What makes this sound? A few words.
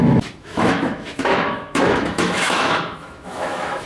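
machine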